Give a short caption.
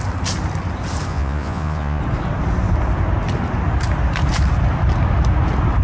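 Outdoor ambience on a handheld camera's microphone while walking: a low rumble of wind and handling noise.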